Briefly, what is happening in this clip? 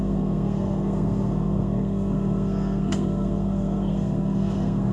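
A steady low machine hum that holds one pitch and level.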